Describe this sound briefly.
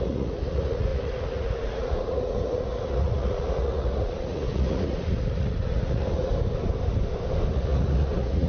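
Longboard wheels rolling fast on asphalt, a steady hum under heavy wind buffeting on the microphone.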